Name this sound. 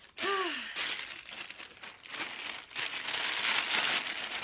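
plastic packaging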